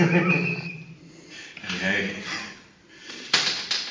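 A man laughing: a long pitched laugh in the first second and another burst around two seconds in. A short knock comes about three and a half seconds in.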